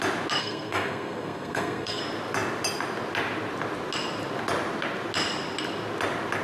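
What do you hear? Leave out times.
Ceramic pestle knocking and grinding in a ceramic mortar while mashing ripe banana.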